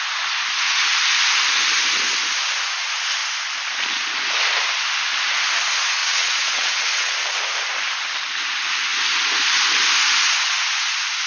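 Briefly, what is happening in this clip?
Lake Huron surf breaking and washing up a sandy beach in a strong wind.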